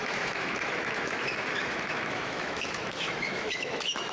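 Spectators applauding across the hall, dying down after about three seconds. In the last second and a half a table tennis rally is heard: the celluloid ball clicks and pings sharply off the bats and the table about twice a second.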